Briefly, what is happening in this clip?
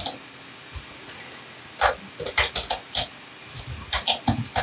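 Typing on a computer keyboard.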